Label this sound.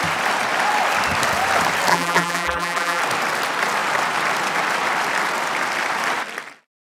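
audience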